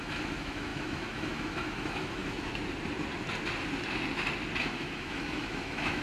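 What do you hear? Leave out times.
A steady noisy rumble.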